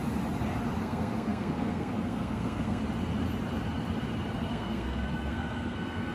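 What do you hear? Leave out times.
JR East E233-series electric commuter train pulling out and accelerating away: a steady low rumble of wheels on rail, with the traction motors' whine rising in pitch as it gathers speed.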